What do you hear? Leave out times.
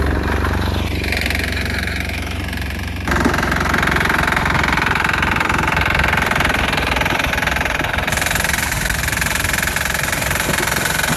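Small garden tractor's 6 hp single-cylinder air-cooled diesel engine running steadily while working.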